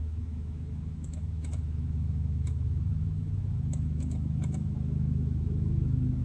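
Sharp clicks from working a laptop, about nine in all, several in quick pairs, over a steady low hum.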